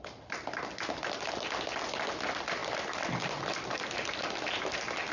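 A room of children clapping together, starting just under half a second in and then going on steadily: applause for a whole class once the last of its names has been called.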